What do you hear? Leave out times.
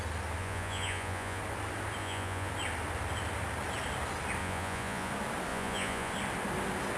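UD tow truck's diesel engine idling with a steady low rumble.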